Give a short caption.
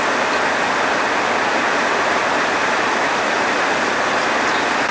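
Heavy rain pouring steadily on wet pavement and leaves, an even, unbroken hiss.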